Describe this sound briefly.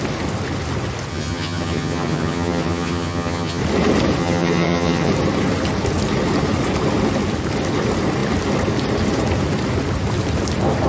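Steady, heavy rainfall, with low rumbles of thunder rolling in several times.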